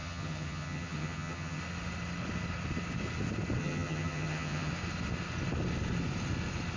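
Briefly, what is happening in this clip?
John Deere combine's diesel engine running steadily.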